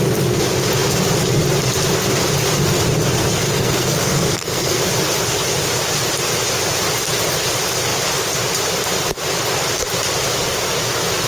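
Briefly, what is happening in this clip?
Heavy rain pouring down and splashing into standing water, a steady hiss.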